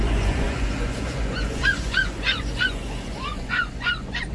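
Black puppy squealing: about nine short, high-pitched squeaks in quick succession, starting about one and a half seconds in, over a low rumble.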